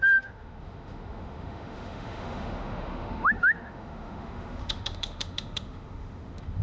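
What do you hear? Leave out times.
A person whistling to call a cat.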